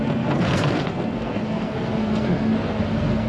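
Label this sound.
utility cart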